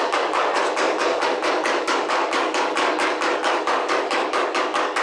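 Body hammer beating the steel drip rail of a 1964 Volkswagen Beetle's roof against a hand-held dolly, in a rapid, even run of about six blows a second, straightening the crushed rail.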